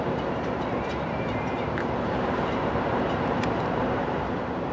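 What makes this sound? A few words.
city ambience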